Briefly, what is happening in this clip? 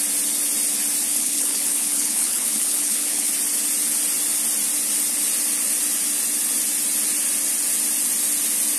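Packaging-line machinery running with a steady hum.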